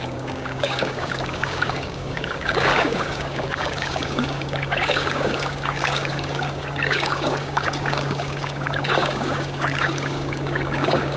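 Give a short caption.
Kayak paddle strokes.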